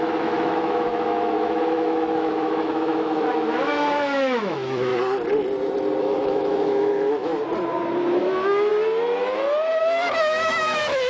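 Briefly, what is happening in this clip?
Minardi two-seater Formula One car's engine running at high revs.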